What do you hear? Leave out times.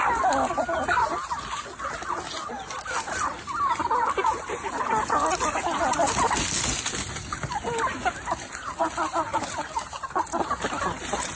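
A flock of free-range chickens clucking continuously as they feed.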